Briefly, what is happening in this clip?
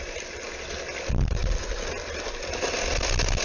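Electric hand mixer running steadily, its beaters whirring through a runny egg, lemon juice and sugar batter in a stainless steel bowl.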